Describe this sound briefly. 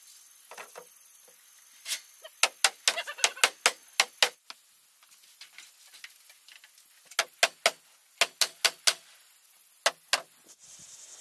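Hammer driving nails into wooden wall-cladding boards.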